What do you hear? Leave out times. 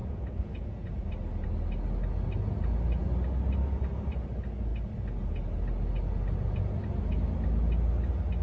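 Semi-truck cab interior while driving: steady low engine and road rumble.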